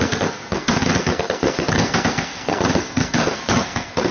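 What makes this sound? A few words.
fireworks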